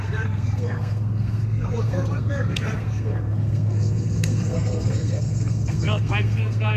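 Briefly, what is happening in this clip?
Indistinct voices of players calling out across an outdoor softball field, over a steady low hum.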